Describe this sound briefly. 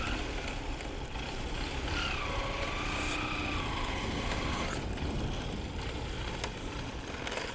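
Motorcycle engine pulling up a hill.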